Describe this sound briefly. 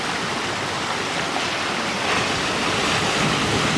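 Steady rush of flowing river water.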